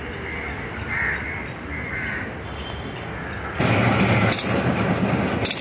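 Crows cawing several times over a steady low background hum. About four seconds in, the sound changes abruptly to a much louder, rough rumbling noise with a few sharp crackles.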